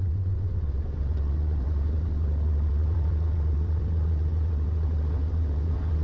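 Cessna 182 Skylane's Continental O-470 six-cylinder engine idling steadily while the plane holds short before its run-up, heard from inside the cabin.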